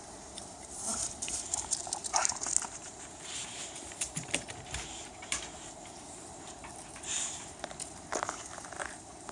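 Scattered crunching and scuffling on icy snow as small dogs play, paws scrabbling and feet stepping, with a denser run of crunches about eight seconds in.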